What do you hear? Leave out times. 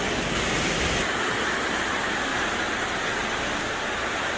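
Water rushing and churning in a canal lock chamber as the lock drains through the valves at the bottom of the gate: a loud, steady rush of turbulent water, a very strong current.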